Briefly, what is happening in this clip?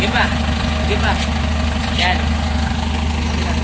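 Engine of a Filipino owner-type jeep running as the jeep is driven slowly, its pitch stepping up and down with the throttle.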